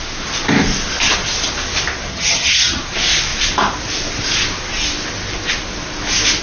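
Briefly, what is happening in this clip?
Cats scrabbling and pouncing on a tile floor: scattered scrapes, taps and knocks.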